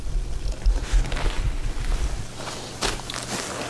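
Handling noise from a handheld camera being moved in close: a low rumble with a couple of soft knocks, fading toward the end.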